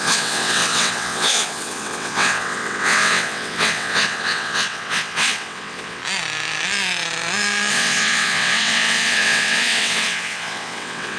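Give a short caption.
Nitro glow engine of an OFNA Ultra LX Comp 1/8-scale RC buggy being driven and revved up and down over and over, its pitch rising and falling with each burst of throttle.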